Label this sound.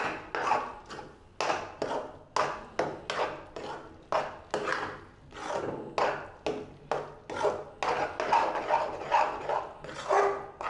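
spatula and pan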